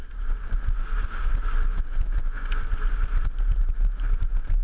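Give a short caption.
Mountain bike riding fast down a rocky gravel trail, heard from a helmet-mounted camera: heavy wind rumble on the microphone, tyres crunching and the bike rattling over loose stones, with a steady high hum that fades and returns.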